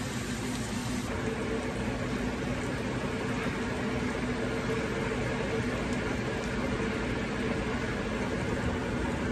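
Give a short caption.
Diced vegetables simmering and sizzling in a liquid-filled sauté pan, a steady hiss.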